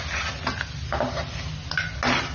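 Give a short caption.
A spatula scraping and knocking against a wok as fried cashews and raisins are scooped out of the ghee onto a steel plate.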